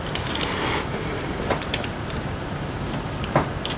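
Small metallic clicks and a short scrape near the start as pliers twist the tabs on a tinplate toy car's chassis, with several scattered sharp ticks after.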